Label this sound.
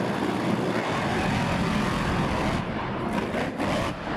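monster truck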